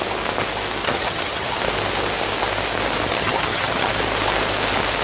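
A steady, even hiss, with a few faint clicks.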